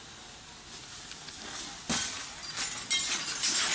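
Window glass being broken out: a sharp knock about two seconds in, then a clatter of shattering and falling glass. This is typical of firefighters taking out windows with a hook to vent a house fire.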